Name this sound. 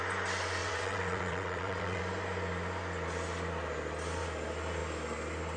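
truck engine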